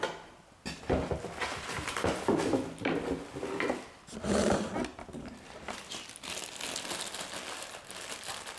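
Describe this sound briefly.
Plastic packaging crinkling and rustling in irregular bursts as a laptop's AC adapter and its cord are unwrapped.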